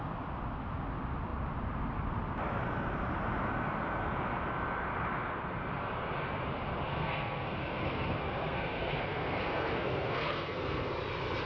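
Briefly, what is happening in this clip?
Wide-body jet airliner's engines on approach.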